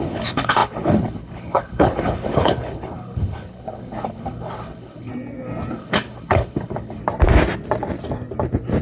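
Scattered sharp clicks and knocks of small hard objects being handled and set down, with a strong pair about two seconds in, another pair around six seconds in and a duller thump soon after.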